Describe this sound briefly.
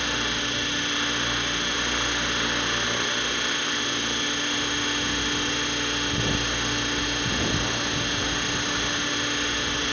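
Radio-controlled model helicopter's motor and rotor running steadily, picked up close by its onboard camera: a constant whine over a low hum, with no change in pitch.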